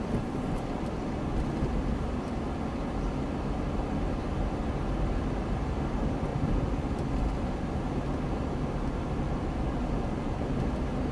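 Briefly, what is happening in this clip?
Steady low running noise of a car driving slowly, heard from inside the cabin.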